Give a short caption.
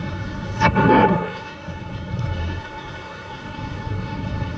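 Cabin noise inside a car driving slowly: a steady low engine and road rumble.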